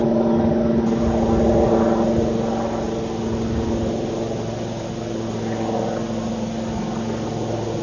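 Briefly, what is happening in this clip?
A steady engine drone, a hum of several held tones that swells and eases slightly in loudness.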